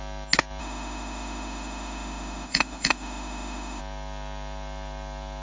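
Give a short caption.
Computer mouse clicking: about nine short, sharp clicks at uneven intervals, a few in quick pairs, over a steady electrical hum.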